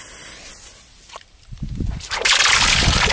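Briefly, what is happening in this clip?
A lit firecracker fuse hissing quietly.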